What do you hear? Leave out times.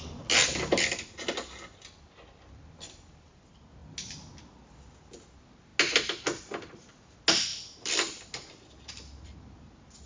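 Hand work inside a car door with its trim panel off: irregular sharp clicks, knocks and short rattles as metal parts, plastic clips and tools are handled against the door's inner frame.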